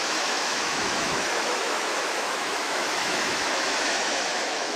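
Small waves breaking and washing up on a beach: a steady rush of surf.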